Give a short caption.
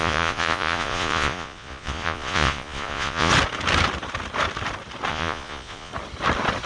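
Heavy surf breaking over rocks in gusting wind: a loud, dense rushing noise with a low rumble that swells and dips several times.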